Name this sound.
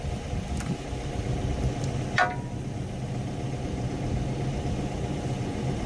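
metal clang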